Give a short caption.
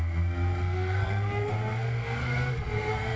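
Kawasaki ZX-6R inline-four engine heard onboard, pulling hard out of a corner with a steadily rising note.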